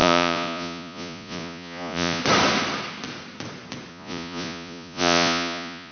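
Boxing gloves striking a Sting commercial-grade heavy bag: a steady run of light taps, a few a second, broken by three much louder blows, the single hard power shots of the drill.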